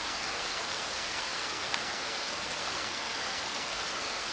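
Steady, even wash of water noise with no change in level, with a single faint tick about two seconds in.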